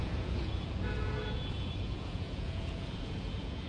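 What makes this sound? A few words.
car horn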